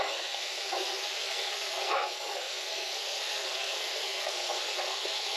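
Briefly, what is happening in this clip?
Hamburger patties sizzling steadily in a cast iron skillet, with a metal spatula scraping along the pan bottom as the patties are pried loose and flipped.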